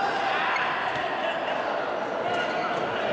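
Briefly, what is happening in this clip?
Busy badminton hall: repeated racket strikes on the shuttlecock and sneakers squeaking on the court floor, over a steady babble of many voices in a large, echoing hall.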